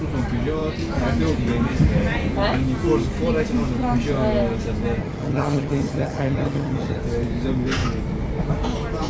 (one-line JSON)
{"title": "Delft, Nederland - In the Sprinter", "date": "2012-11-06 15:40:00", "description": "Inside the Sprinter train between Rotterdam, Delft and Den Haag.\n(Zoom H2 internal mics)", "latitude": "52.00", "longitude": "4.36", "altitude": "2", "timezone": "Europe/Amsterdam"}